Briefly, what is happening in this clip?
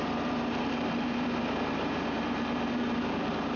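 Vacuum excavator running steadily while its digging wand sucks soil out of a hole: a constant hum with an even rushing noise over it.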